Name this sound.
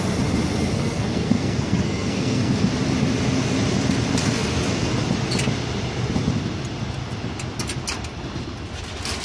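train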